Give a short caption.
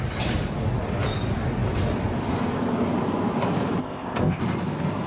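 A bare car body on a wheeled assembly trolley being pushed across a workshop floor.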